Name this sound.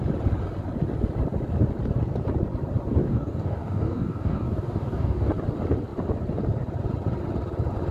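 vehicle engine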